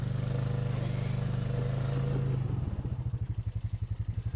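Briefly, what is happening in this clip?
Honda Rubicon ATV's single-cylinder engine revving under load while reversing out of deep mud.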